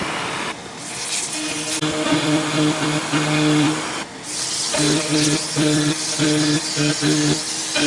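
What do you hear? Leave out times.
DIY LowRider CNC router running and cutting into a wooden panel.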